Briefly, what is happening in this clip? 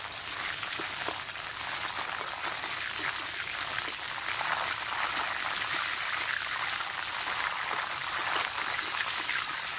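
Holy basil leaves frying in hot vegetable oil in a wok, a steady dense sizzle and crackle as the wet leaves fry toward crisp.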